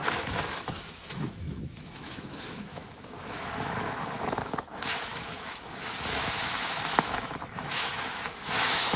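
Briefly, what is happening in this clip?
A green waffle car-wash sponge soaked in Pine-Sol suds, squeezed and kneaded repeatedly in gloved hands: wet squelching of foam and soapy water, coming in several waves.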